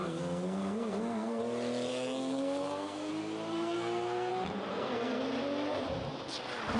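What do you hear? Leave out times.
Porsche 911 GT3's naturally aspirated flat-six engine revving hard through the gears: the pitch climbs sharply, drops back at each upshift or lift-off and climbs again, over and over.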